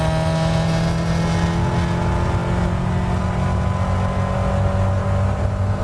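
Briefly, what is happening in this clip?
Caterham Seven race car's engine, recorded from inside the open cockpit, pulling at full throttle in one gear. Its note rises slowly and steadily as the revs climb from about 4,500 to about 5,700 rpm.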